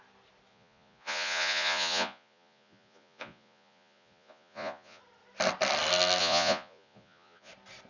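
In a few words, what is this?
impact driver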